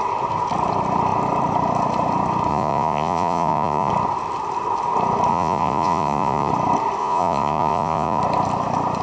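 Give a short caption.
Steady underwater ambient noise.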